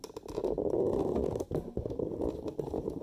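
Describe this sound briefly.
Scraping and rubbing handling noise in uneven bursts.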